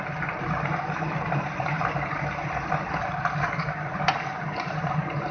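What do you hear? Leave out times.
Red amaranth leaves sizzling and wilting in a metal pan while a wooden spatula stirs them, with occasional clicks of the spatula against the pan over a steady low hum.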